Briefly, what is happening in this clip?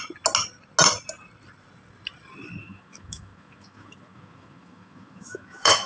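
Metal spoon and fork clinking and scraping against a plate while eating, in irregular sharp clicks.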